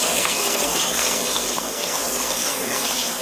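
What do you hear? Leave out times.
Stand mixer running on high, its beater churning whipped cream in a plastic-wrapped steel bowl into butter, with a steady wet sloshing and splattering.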